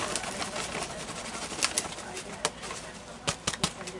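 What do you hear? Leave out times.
Cut corn kernels being tipped and tapped out of a plastic container into a plastic vacuum-sealer bag: many light taps and knocks of the container against the bag's mouth.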